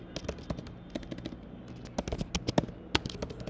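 Typing on a computer keyboard: a run of quick, irregular key clicks.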